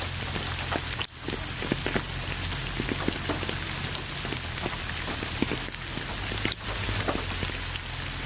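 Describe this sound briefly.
Steady rain falling, a dense even patter, with a few brief dips in level.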